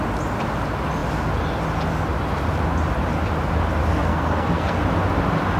Park Vladimira Nazora, Rijeka, Croatia - Dog